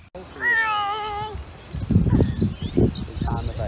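A high-pitched, wavering meow-like call lasting about a second, followed from about halfway in by irregular low rumbling noise.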